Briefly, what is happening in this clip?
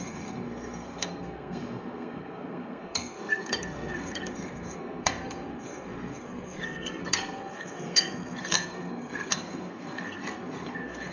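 A metal spoon stirring a mixture in a glass bowl, clinking against the glass in irregular light taps.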